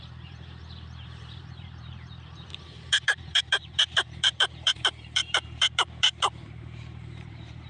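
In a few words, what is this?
animal call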